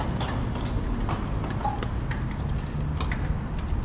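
A group of road bikes rolling off slowly: a steady low rumble of wind and road noise on the microphone, with scattered sharp clicks from the bicycles as the riders start pedalling.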